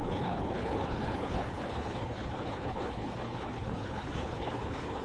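Sportfishing yacht's engines running steadily as it docks, with water churning and wind noise.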